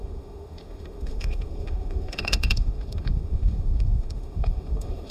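Low rumble of wind and handling noise on the microphone, with scattered small clicks and knocks from the kayak and gear. A brief, harsh rattling burst comes about two and a half seconds in.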